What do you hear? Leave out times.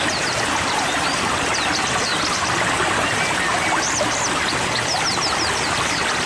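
Steady rush of flowing water with small songbirds chirping over it: many brief high chirps and short runs of quick repeated notes, scattered throughout.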